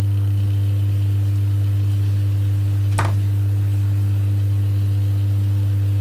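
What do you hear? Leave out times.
Loud, steady low electrical hum: one deep tone with fainter higher overtones, unchanging throughout.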